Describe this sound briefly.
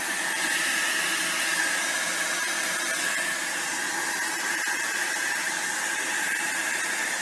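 Hand-held blow dryer running steadily: an even rushing of air with a faint steady high whine.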